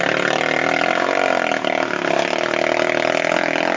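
ATV engine running at a steady speed, its pitch wavering slightly about halfway through.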